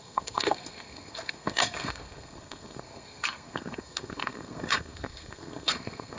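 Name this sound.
pouring water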